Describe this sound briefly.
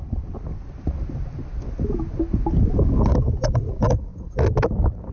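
Water moving around an underwater action camera, a muffled low rumble.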